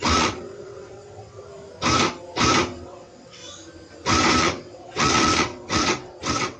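Canon MP1411-LTSC printing calculator's print mechanism printing lines in about eight short bursts of varying length, its print module running freely after being cleaned of the dust that had jammed it.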